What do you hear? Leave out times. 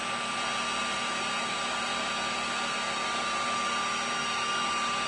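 Electric heat gun (VT1100) running steadily: its fan blowing hot air with an even rush and a constant whine, heating adhesive-lined heat shrink tubing to soften the glue.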